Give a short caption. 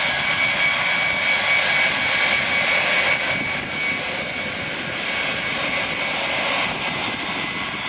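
Four turbofan engines of a Boeing 707 without hushkits on its take-off roll.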